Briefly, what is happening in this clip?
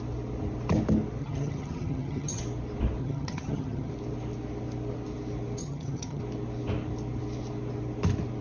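Ripe bananas being peeled by hand over a ceramic bowl: scattered light taps and clicks.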